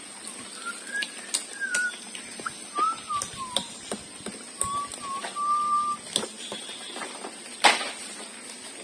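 A string of slow whistled notes that glide up and down, among scattered knocks and clicks from work on a wooden shelter frame, with one sharp knock about seven and a half seconds in. A steady high insect drone runs underneath.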